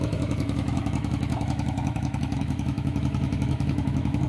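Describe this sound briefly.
Motorcycle engine idling steadily, a fast even firing pulse.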